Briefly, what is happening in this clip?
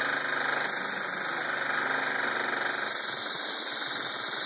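ETQ diesel-engine air compressor running steadily with a loud, even mechanical noise.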